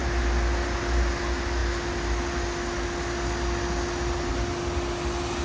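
Steady low rumble of traffic and idling vehicles, with a constant even-pitched machine hum running through it.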